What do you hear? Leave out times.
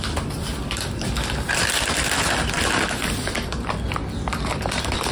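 Potato chips and their foil snack packet crinkling and crackling as they are handled and eaten.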